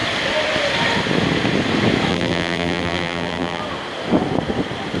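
Water and air rushing past a camera carried by a rider sliding down a water slide: a steady hiss of water on the slide with wind buffeting the microphone, and a few short knocks about four seconds in.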